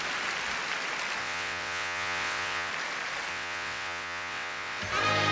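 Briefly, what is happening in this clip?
A large audience applauding.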